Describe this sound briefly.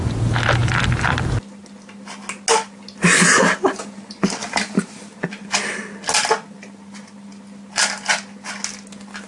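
A kitten eating dry kibble from a plastic bowl: irregular crunches and clicks, over a faint steady hum.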